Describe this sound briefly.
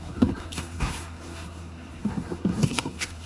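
Cardboard shipping box being handled and its flaps opened.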